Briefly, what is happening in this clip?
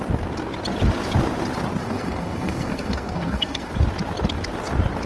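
Wind rumbling on the microphone in uneven gusts, with a few stronger low buffets and scattered faint ticks.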